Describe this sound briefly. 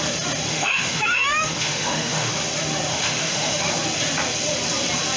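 Meat, seafood and vegetables sizzling on a hibachi steel flat-top griddle, a steady hiss, under bursts of diners' chatter, which are the loudest sounds.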